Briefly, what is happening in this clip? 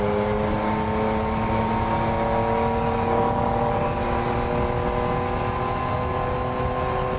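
Yamaha MT-09's three-cylinder engine pulling under acceleration.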